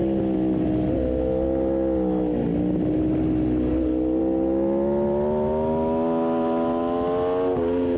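Aprilia RSV4 1100 Factory V4 superbike engine at race pace. The revs sag for about three seconds, then climb steadily for about five seconds under throttle, before dropping abruptly and settling near the end.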